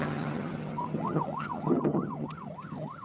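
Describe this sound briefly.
Fire engine sirens on an emergency run.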